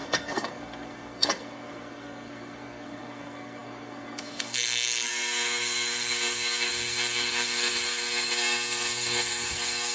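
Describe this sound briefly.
AC TIG welding arc on aluminium.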